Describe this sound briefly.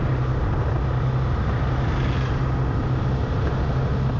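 Motorcycle engine running steadily while riding in town traffic, a constant low rumble.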